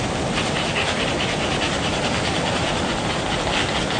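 Cotton chamois rubbing in hard wax shoe polish (Saphir Mirror Gloss) in small, quick circles, a faint, fast, rhythmic swishing of cloth on wax while a coat is worked in.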